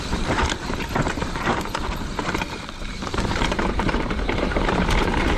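Mountain bike riding fast down a dirt downhill trail: tyres rolling over the dirt with many quick rattles and knocks from the bike over a low rumble, getting louder in the second half.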